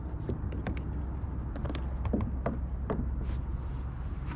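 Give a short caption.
Scattered knocks, taps and clatter of a landing net, gear and a freshly caught sheepshead being handled aboard a plastic kayak.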